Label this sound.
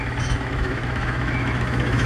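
back-up alarm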